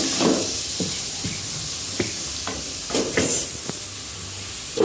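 Shredded torch ginger flower sizzling in hot oil in a metal wok while a metal spatula stir-fries it, with repeated short scrapes and clacks of the spatula against the wok. The loudest clack comes just before the end.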